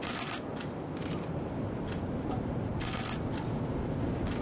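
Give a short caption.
Camera shutters firing.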